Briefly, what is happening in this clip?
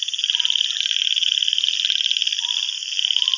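Jungle frog chorus at night: many frogs giving short, falling croaks again and again, over a dense, steady high-pitched chorus.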